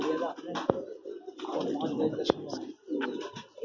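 Domestic pigeons cooing, with a few sharp clicks about a second in, two and a half seconds in and just at the end.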